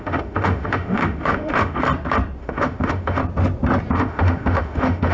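Plywood stop block being worked along the steel threaded rod of a homemade circular-saw guide, clicking rhythmically at about three to four sharp clicks a second as it is moved up to clamp.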